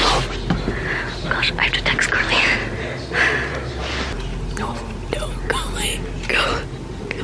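A girl whispering close to the microphone in short, breathy phrases.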